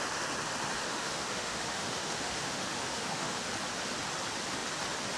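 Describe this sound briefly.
Steady rush of a rocky river and its cascades.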